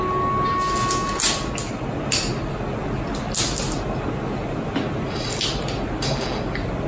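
Wooden chopsticks clicking against a small plate several times as a piece of sweet potato yokan is cut and lifted, the loudest click about a second in. A steady background hum runs underneath.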